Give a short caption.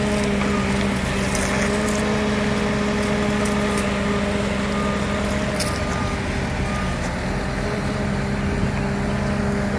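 Diesel engines of compact construction machines running steadily.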